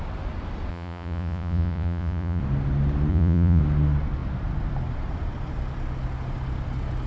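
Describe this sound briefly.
Articulated city bus pulling away from a stop.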